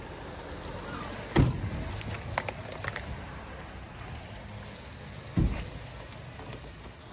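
Two heavy thumps about four seconds apart, with a few lighter clicks and knocks between them, over a low steady rumble.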